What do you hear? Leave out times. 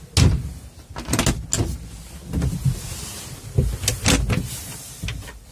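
Wooden motorhome cupboard doors being opened and shut by hand: several sharp clicks and knocks from the doors and their push-button latches.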